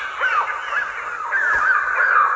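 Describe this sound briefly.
A flock of birds screeching and cawing, a dense chorus of many short, overlapping falling cries.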